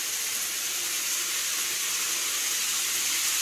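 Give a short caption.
A steady hiss that slowly grows louder, with a faint low hum beneath it.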